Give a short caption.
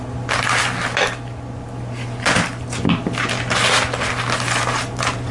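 A claw hammer knocking and prying at small figurines on metal stocking hooks, breaking them off: irregular sharp knocks and cracks, with scraping and crunching of broken pieces between the blows.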